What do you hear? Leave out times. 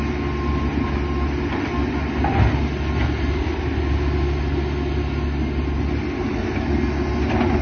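Komatsu PC195 hydraulic crawler excavator's diesel engine running steadily as the machine works, with a few short sharp knocks from the working machine.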